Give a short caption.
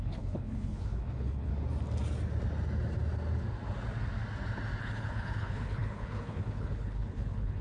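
Chevrolet Chevelle driving at highway speed, heard from inside the cabin: a steady low engine rumble with road noise, its pitch stepping up or down a few times as speed changes.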